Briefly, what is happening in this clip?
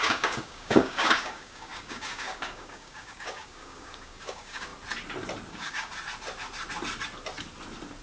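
Steady gritty rubbing of a slit plastic-pipe lap, charged with abrasive compound and spinning in the lathe, working inside a steam cylinder bore to lap it smooth.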